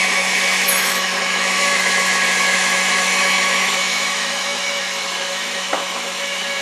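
KitchenAid Artisan stand mixer running steadily, its wire whisk beating egg whites and sugar to stiff peaks for a meringue-style sponge. A single short click sounds near the end.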